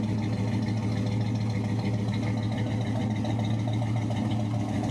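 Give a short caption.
1964 Pontiac GTO's 389 V8 with Tri-Power triple two-barrel carburettors idling steadily, with a deep, even note.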